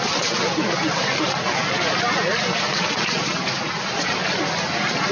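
Indistinct distant chatter of voices in a steady outdoor background, with a few light clicks.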